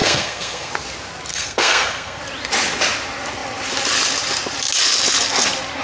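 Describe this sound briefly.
Wooden chopsticks dabbing and pressing sauce onto a raw squid on a wooden chopping board: a handful of short, wet, sticky smacks and scrapes.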